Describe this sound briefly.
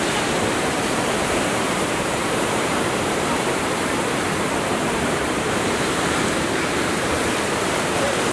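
A steady rushing wash of noise.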